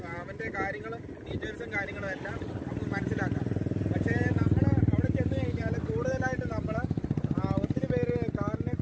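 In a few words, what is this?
vehicle engine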